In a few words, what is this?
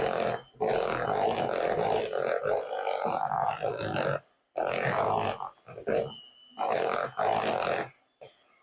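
hand mixer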